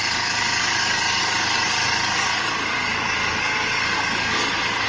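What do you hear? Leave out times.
Carlton SP4012 stump grinder running steadily at working speed, its cutter wheel grinding into a stump.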